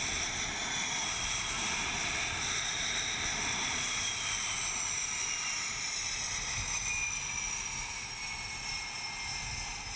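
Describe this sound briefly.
F/A-18 jet engines running on a carrier flight deck: a steady roar and high hiss, with a rumble that comes and goes underneath.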